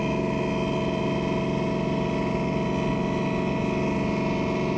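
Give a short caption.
Steady drone of a river boat's engine under way.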